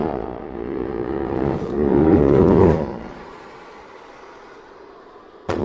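Chromatic button accordion playing dense, low chord clusters that swell with the bellows, the second swell cutting off abruptly about two and a half seconds in. Near the end a sharp percussive hit sets off another sustained cluster that slowly fades.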